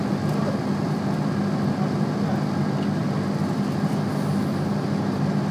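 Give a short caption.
Vehicle engine idling: a steady low hum under a constant hiss.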